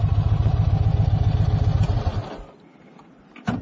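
Yamaha XV1900 Midnight Star's big air-cooled V-twin running with a steady low pulse, then switched off about two seconds in. A single short knock follows near the end.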